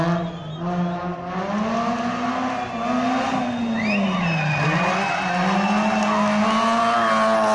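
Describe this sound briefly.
Rally car engine approaching at speed and passing close by, revving up and dropping back repeatedly through gear changes.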